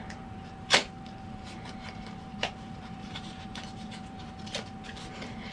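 A few sharp clicks and light taps from handling and opening a lipstick and its packaging, the loudest about half a second in.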